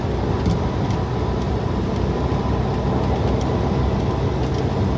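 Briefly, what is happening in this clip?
Steady road and engine rumble inside a truck cab cruising on the highway.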